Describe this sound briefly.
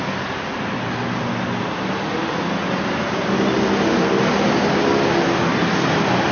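City road traffic running steadily: a mix of engine hum and tyre noise.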